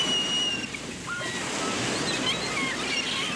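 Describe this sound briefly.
Sea waves washing steadily, with many short bird chirps over them.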